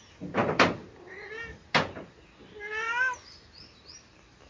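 A cat meowing twice, short calls that rise and fall in pitch, between a few sharp snaps as ripe chili peppers are plucked from the plant.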